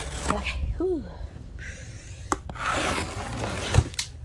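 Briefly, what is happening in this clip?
A cardboard shipping box being opened by hand: packing tape torn off in noisy rips.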